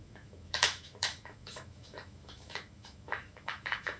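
A pen writing on paper: about a dozen short, irregular strokes, the loudest about a second in.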